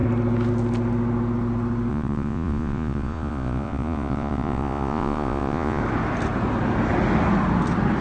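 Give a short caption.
Motor vehicle engine running nearby with a steady low hum.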